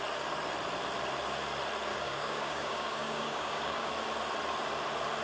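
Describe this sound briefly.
A reach stacker's diesel engine runs hard and revs up and down while its hydraulics lower a heavy load.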